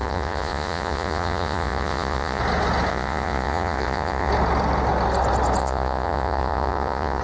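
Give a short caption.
A motor vehicle passing.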